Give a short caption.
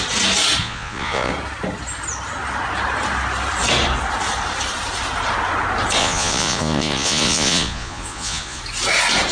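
A Stanley knife cutting the paper backing of a sheet of plasterboard along a scored line, heard as a series of short irregular scraping strokes and knocks as the board is handled and folded along the cut.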